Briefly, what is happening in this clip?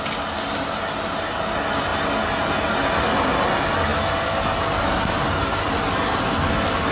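Vacuum cleaner running through its hose, sucking up small hard debris (plastic beads, pushpins, gritty crystals) from carpet.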